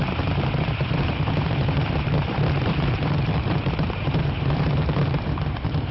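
Fireworks going off in a dense, continuous barrage: loud rapid bangs and crackling packed close together over a steady deep booming.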